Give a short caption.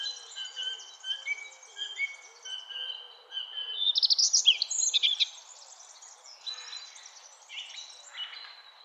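Birds singing: a busy chorus of short chirps, repeated whistled notes and quick trills, over a soft steady rushing noise.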